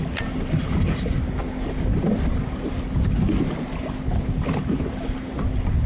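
Wind buffeting the microphone on an open fishing boat, with a faint steady hum under it and one sharp click under half a second in.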